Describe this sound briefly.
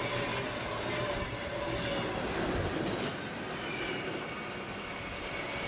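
Heavy freight train passing close at speed: open gondola wagons rumbling and clattering on the rails.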